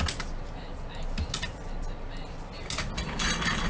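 Computer keyboard keystrokes: a few scattered, irregular clicks, several close together just after the start and single ones later, with a short rustle near the end.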